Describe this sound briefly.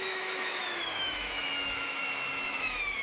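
Parkside 1800 W twin-paddle mixer's electric motor whining as it stirs concrete mix in a bucket.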